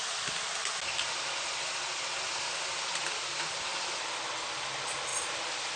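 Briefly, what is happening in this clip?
Makeup palettes clicking and tapping as they are set into a vanity drawer, over a steady hiss.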